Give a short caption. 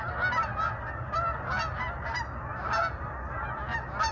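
A large flock of geese honking continuously, many calls overlapping into a steady clamour.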